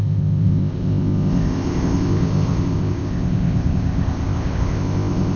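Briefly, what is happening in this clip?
A Volvo 262C accelerating hard, heard from inside the cabin.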